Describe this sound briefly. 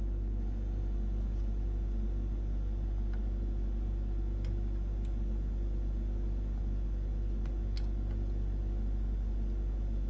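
Steady low hum, unchanging throughout, with a few faint clicks now and then.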